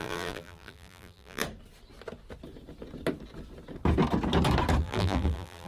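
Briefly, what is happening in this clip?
Plastic interior trim panels and clips of a Volvo 850 estate being pushed and snapped into place along the rear door sill and wheel arch: scattered clicks and knocks with some scraping and rustling of the panels.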